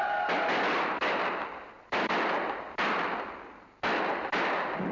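Shell explosions on an old 1930s film soundtrack: about six blasts in quick succession, each starting suddenly and dying away over up to a second.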